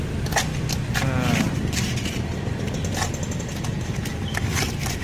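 Ladle scooping crushed ice in a plastic tub and dropping it into a plastic cup: irregular clinks and scrapes of ice, over a steady low street-traffic rumble.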